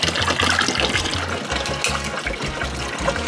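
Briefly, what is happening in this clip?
Water running from a tap into a plastic tub of water, steady, with a couple of sharp clicks.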